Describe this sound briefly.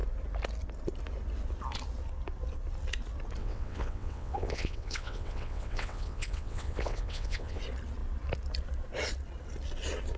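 A person eating soft, chilled, cream-filled buns (ice bread): bites, chewing and wet mouth smacks in irregular short clicks, over a steady low hum.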